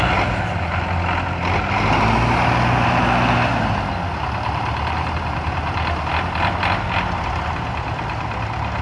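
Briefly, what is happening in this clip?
Tractor diesel engines running hard under load, pulling a loaded sugarcane trolley through mud.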